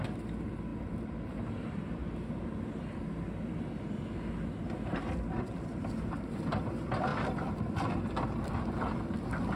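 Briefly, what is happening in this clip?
JCB backhoe loader's diesel engine running steadily at work.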